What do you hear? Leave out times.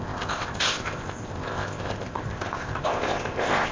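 Clear plastic bag crinkling and rustling as it is handled and pulled away.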